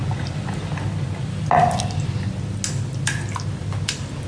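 Wooden pestle mashing and stirring a wet, soupy paste in a wooden mortar: soft squelching with scattered clicks, and one louder knock a little under two seconds in.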